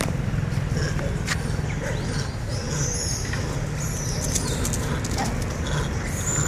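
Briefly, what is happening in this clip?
Outdoor field recording.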